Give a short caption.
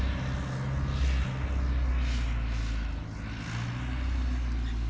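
A vehicle engine running steadily, with a deep low drone under a rushing noise.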